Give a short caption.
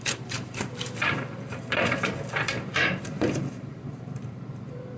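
A deck of tarot cards shuffled by hand: a few loud swishes of cards sliding against each other.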